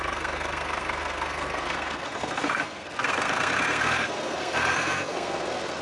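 Tractor diesel engine running with a knocking idle. Its note changes about two seconds in, and short bursts of a higher tone come in three times after that.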